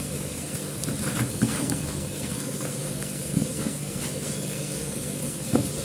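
Soft knocks of sliced eggplants being picked up and set down on a bamboo cutting board, a few brief taps spread through, over a steady low hum.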